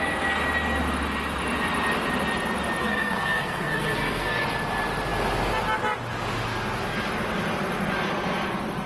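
Airbus A319 airliner's twin jet engines at takeoff power as it climbs away overhead: a steady rush of jet noise with a high whine that slowly falls in pitch.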